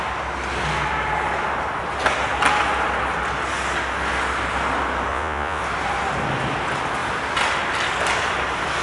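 Ice hockey skates scraping and hissing across the rink ice, with a few sharp clacks.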